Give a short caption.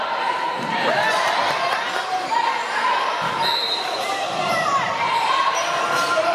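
Live sound of a basketball game in a gymnasium: a basketball bouncing on the hardwood court, with players' and spectators' voices running throughout.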